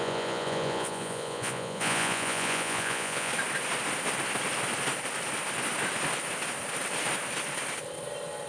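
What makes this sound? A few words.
air gun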